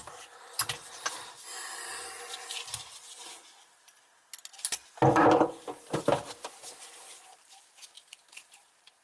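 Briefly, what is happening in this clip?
Wrench working on an old chrome compression shutoff valve under a sink: metal clicks, scrapes and rubbing as the valve stem is loosened and unscrewed so its worn washer can be replaced. There is a louder clatter late on.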